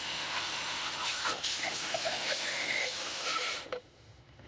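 Garden hose pistol-grip spray nozzle jetting water onto a clogged mesh filter screen and a concrete slab, a steady hiss and splatter with a brief break about one and a half seconds in, cutting off about four seconds in.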